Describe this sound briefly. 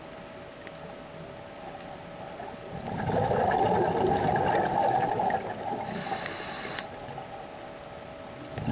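Scuba diver breathing through a regulator underwater.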